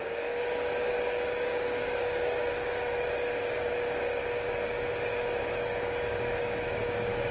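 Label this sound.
hum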